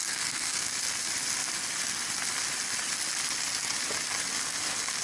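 Steak searing in hot oil in a pan on a camp stove: a steady sizzle.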